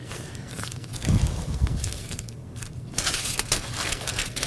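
Heavy-duty aluminum foil packet crinkling and crackling as it is picked up and handled, starting about three seconds in, after a few low thumps.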